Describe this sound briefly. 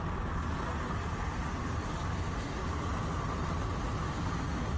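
Steady road noise of a car driving along a wet road, heard from inside the cabin: an even rumble of engine and tyres with a hiss on top.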